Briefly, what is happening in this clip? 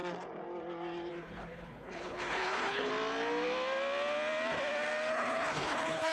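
Hillclimb prototype race car's engine at high revs, climbing in pitch as it accelerates through the gears, dropping sharply at each shift and falling away where it slows for corners.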